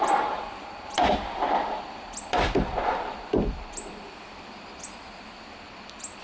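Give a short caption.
Light knocks and creaks of wooden poles being climbed.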